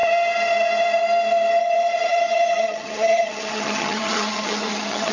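Steam-locomotive-style whistle sounded by a pair of Indian Railways WAG-5 electric locomotives running in multiple: one long steady blast of about three seconds, then a short toot, followed by the rumble of the approaching train.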